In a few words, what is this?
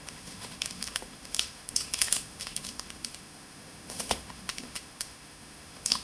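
candy wrapper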